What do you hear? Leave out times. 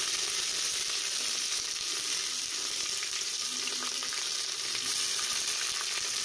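Sliced onions and green chillies sizzling as they fry in hot mustard oil in an aluminium pressure cooker.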